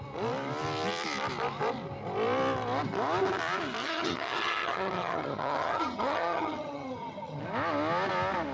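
Open-class hillclimb motorcycle engine revving hard, its pitch rising and falling over and over as the throttle is worked on the climb, loudest about halfway through.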